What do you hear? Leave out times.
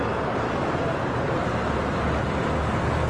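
Road traffic noise with a vehicle engine running close by.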